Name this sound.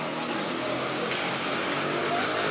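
engine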